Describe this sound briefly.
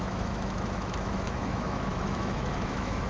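An engine running steadily: a constant low hum over heavy rumble that does not change in pitch or level.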